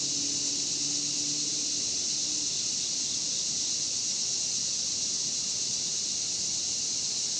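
Cicadas singing in a steady, high, unbroken chorus. Under it, a low steady hum fades out about two seconds in.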